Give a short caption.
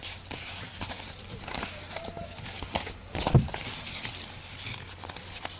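Paper tearing in short rips and crinkles as the perforated side edge of a Google AdSense PIN mailer is pulled off.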